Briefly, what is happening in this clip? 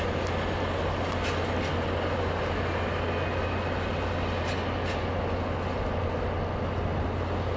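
Diesel engine of a DB Class 628 diesel multiple unit running with a steady low drone as the train pulls slowly away, with a few scattered sharp clicks.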